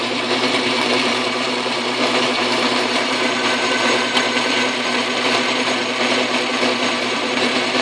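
Craftsman Atlas metal lathe running steadily under power, turning a steel shaft and taking a light cut to bring its diameter down.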